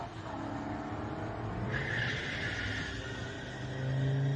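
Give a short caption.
Two muscle cars making a full-throttle drag-strip run, their engines revving up through the gears.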